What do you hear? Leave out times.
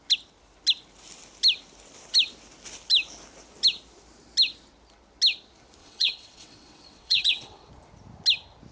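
Wood sandpiper calling.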